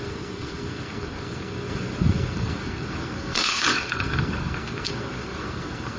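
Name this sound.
air pistol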